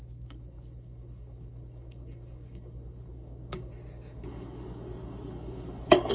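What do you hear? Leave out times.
Metal kitchen utensils clinking and knocking against a pot of boiling soup broth.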